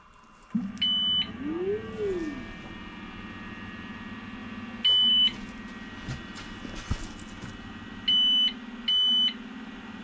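Elegoo Saturn 4 Ultra resin 3D printer starting a print: a steady motor hum starts about half a second in, rising and falling in pitch briefly, and four short high beeps sound over it.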